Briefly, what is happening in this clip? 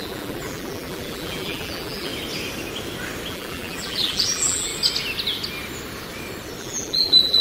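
Outdoor ambience: a steady low background noise with scattered bird chirps and calls.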